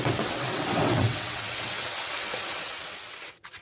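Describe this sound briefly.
Sliced onions and green onions sizzling in oil in a frying pan on high heat, with sharp clacks of a utensil stirring them.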